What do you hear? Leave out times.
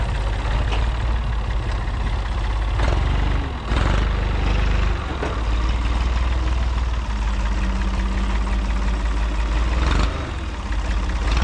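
Massey Ferguson MF30E industrial loader tractor's Perkins diesel engine running steadily under load while the front loader bucket digs into soil and lifts, with a few sharp knocks along the way.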